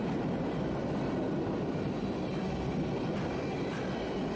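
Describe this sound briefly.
Loaded flatcars of a freight train rolling past at close range: a steady, loud rumble and clatter of steel wheels on rail, with a few faint, thin whining tones over it.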